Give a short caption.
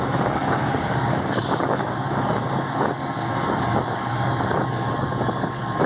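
EMD SD40T-2 diesel-electric locomotives, with turbocharged two-stroke V16 engines, pulling a freight train away under heavy load.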